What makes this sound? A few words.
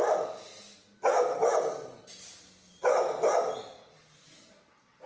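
dog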